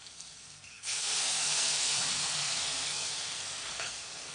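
Water poured into a hot kadhai of oil-fried spices for sambar, bursting into a loud steaming hiss about a second in that slowly dies down.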